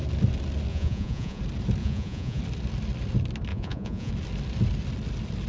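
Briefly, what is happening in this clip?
Rain falling on a car's roof and windshield, heard from inside the cabin, over the low rumble of the car driving on a wet road.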